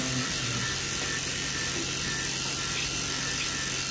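Electric beard trimmer running with a steady buzz as it cuts through facial hair.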